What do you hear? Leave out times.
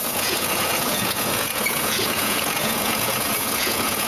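Sugar sachet packing machine with volumetric cup dosing, running steadily: a continuous mechanical hiss and hum with frequent light clicks from its moving parts.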